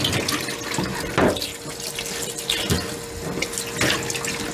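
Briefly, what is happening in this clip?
Tap water running and splashing onto a wet-dry vacuum's cloth filter in a stainless steel sink as it is rinsed and rubbed by hand, with scattered sharp knocks and splashes.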